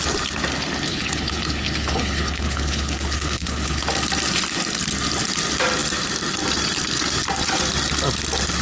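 Food sizzling and crackling in a frying pan, with many small pops and a steady low hum underneath.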